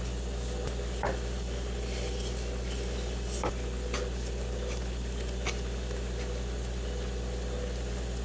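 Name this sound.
handling sounds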